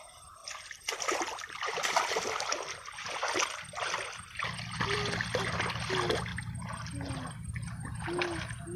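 Shallow muddy water sloshing and splashing in irregular bursts as hands scoop and grope through wet mud, feeling for fish.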